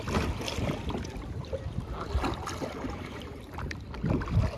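Double-bladed kayak paddle dipping and pulling through river water, irregular splashes and water swishing as the strokes alternate side to side.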